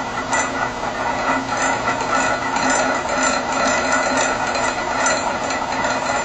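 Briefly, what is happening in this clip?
Homopolar motor: a heart-shaped wire spinning on an AA battery standing on a disc magnet.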